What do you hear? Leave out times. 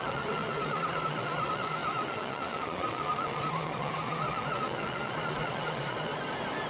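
Electric motor and gearbox whine of a Cross RC scale crawler driving, heard close up from on board, its pitch wavering up and down with the throttle. Underneath is a low steady hum that drops out several times.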